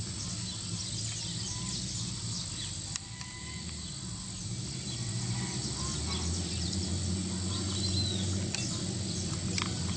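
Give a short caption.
A V8 engine.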